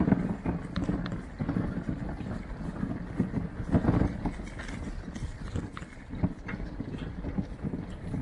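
Bicycle rattling and knocking over a rough, bumpy track, with a steady low rumble underneath and several sharper clatters from jolts.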